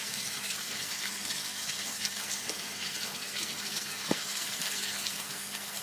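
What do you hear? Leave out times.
Steady hiss of water splashing and trickling into a koi holding vat, with a faint low hum underneath.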